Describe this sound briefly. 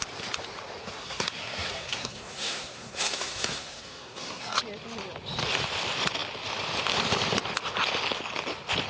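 Footsteps crunching and rustling through dry leaf litter and twigs, an irregular run of crackles and snaps.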